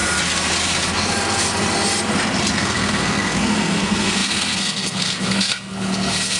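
Gehl skid-steer loader's engine running loudly and steadily, with a short dip in level near the end.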